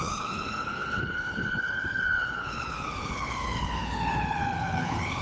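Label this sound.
fire engine siren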